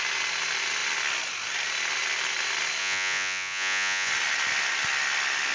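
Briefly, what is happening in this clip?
Hammer drill running under load, boring a row of holes into a wall along a marked outline to cut an opening for a fan coil unit duct.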